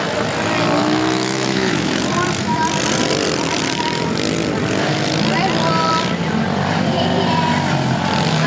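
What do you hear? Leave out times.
Small 110cc four-stroke auto-clutch dirt bikes racing on a motocross track, their engines revving up and down in long rising and falling sweeps, with voices in the background.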